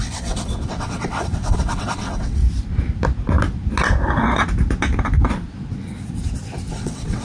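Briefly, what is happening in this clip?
Old book pages being rubbed and handled on a work mat while ink is dabbed onto them with a small applicator: soft, irregular paper rustling and scraping.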